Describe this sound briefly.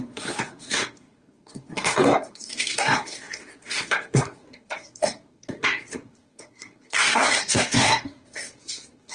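Scissors slitting the packing tape along the seams of a cardboard box, in irregular bursts of scraping and ripping with occasional knocks on the cardboard.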